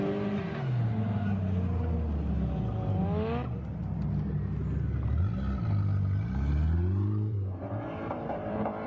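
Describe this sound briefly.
Two drift cars' engines revving hard, their pitch rising and falling again and again as they slide in tandem, over a hiss of spinning, squealing tyres.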